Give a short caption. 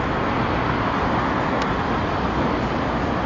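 Steady traffic noise from a busy city street, an even wash of passing cars with a couple of faint ticks.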